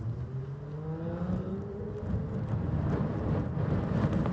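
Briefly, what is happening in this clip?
A motor engine speeding up.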